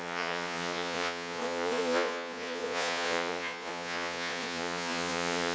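CAT 336F long-front demolition excavator breaking up a concrete building with its demolition jaws: repeated cracks and knocks of breaking concrete and falling rubble over the machine's steady whine, which fades and returns several times.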